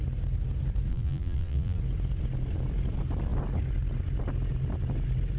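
Sunsation speedboat's engine running steadily under way, a constant low drone mixed with the rush of wind and water.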